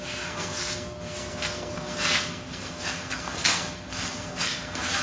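Feet shuffling on foam floor mats and heavy uniform fabric swishing as two martial artists step back through a parrying drill. The swishes are short and come irregularly, about six or seven of them, over a steady low hum.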